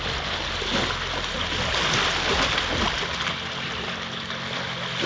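Surf washing on the beach: a steady hiss of breaking and running water.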